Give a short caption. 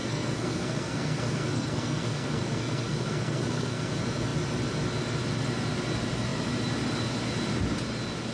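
Steady, loud drone of large motor-driven machinery.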